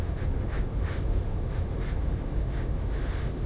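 Pencil drawing on sketchpad paper: a run of short, faint strokes, about three a second.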